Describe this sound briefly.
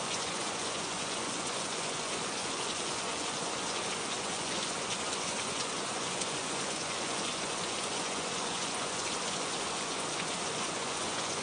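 Steady rain falling: an even, dense hiss with a fine patter of individual drops.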